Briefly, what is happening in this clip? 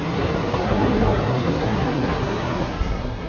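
Ocean surf breaking and washing up over a sandy beach.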